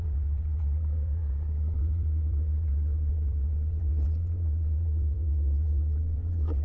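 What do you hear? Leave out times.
Jeep Grand Cherokee engine rumbling low and steady as the SUV crawls slowly down a rocky, rutted trail past the camera.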